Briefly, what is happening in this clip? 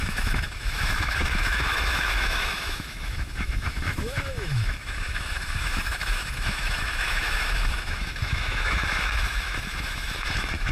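Skis sliding and scraping over packed snow on a run-out track, faint, with a steady rumble of wind on the body-mounted camera's microphone.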